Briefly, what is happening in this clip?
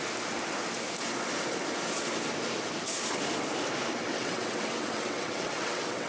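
A 5000-tonne hydraulic forging press working a red-hot forging: loud, steady industrial noise.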